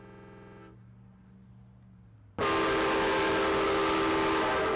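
A locomotive air horn sounding a chord that stops about a second in. About two and a half seconds in, a much louder horn blast follows, boosted until it is clipped and distorted, and cuts off suddenly after about two and a half seconds.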